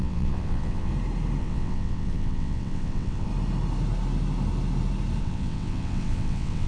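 Car engine idling, a steady low rumble heard from inside the cabin, with a single sharp knock near the end.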